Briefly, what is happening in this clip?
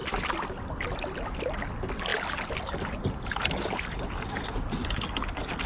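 Water splashing and knocking around a kayak while a hooked striped bass is fought, over wind rumbling on the microphone. The splashes and knocks come at irregular moments.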